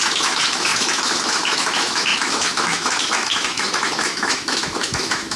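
Audience applauding: a dense patter of hand claps that starts suddenly and thins out near the end.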